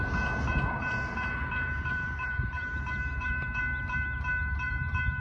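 Railroad crossing warning bell ringing in a quick, steady repeat while the crossing is active, signalling an approaching train. A low rumble runs underneath.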